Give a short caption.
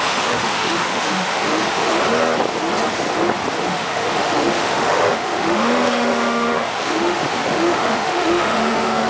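A boat engine drives through river rapids over a constant rush and splash of white water against the hull. The engine note rises and falls several times.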